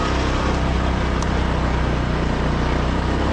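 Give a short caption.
Motorbike engine running on the move.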